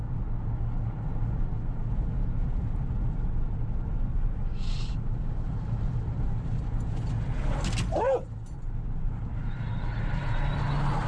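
Steady low road and engine rumble inside the cabin of a car cruising at about 33 mph. A short hiss comes about four and a half seconds in, and a brief wavering pitched sound near eight and a half seconds in; the noise grows a little louder near the end.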